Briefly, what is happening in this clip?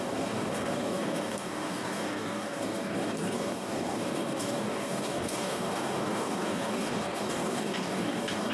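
Cabin noise of a 2007 Scania K270 city bus at motorway speed: a steady drone of engine and tyre noise.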